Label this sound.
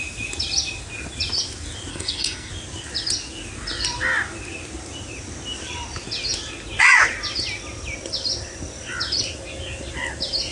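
crow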